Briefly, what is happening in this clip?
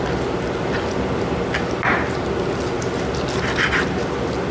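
Chef's knife slicing raw pork belly on a wooden cutting board: soft cuts and scrapes of the blade.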